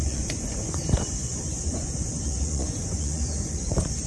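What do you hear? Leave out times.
Outdoor garden ambience: a steady high-pitched insect drone over low wind rumble, with a few faint short clicks.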